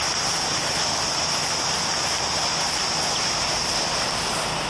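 Steady, high-pitched insect chorus over a low background rumble.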